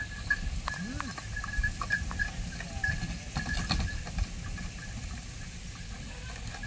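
A wooden bullock cart drawn by two bullocks rolling along a dirt field track: the cart rattles and knocks steadily, with a short low call about half a second in. The sound cuts out briefly near the end.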